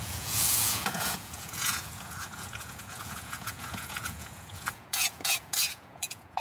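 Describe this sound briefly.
Spoon stirring soup in a metal mug, clinking against the sides.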